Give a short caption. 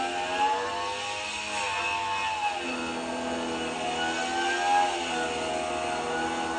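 Frightened young cat giving long, wavering yowls.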